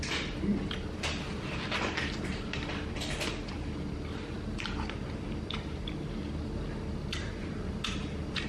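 A person biting into and chewing watermelon: short, irregular clicks and crunches of the mouth at work.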